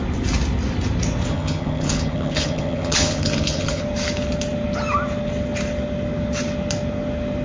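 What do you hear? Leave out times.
Four-week-old kittens moving about and playing: faint scattered clicks and scratches of small paws and claws.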